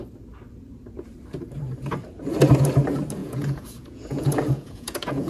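Electric sewing machine stitching in short spurts through layered fabric, starting and stopping several times after a quiet first couple of seconds.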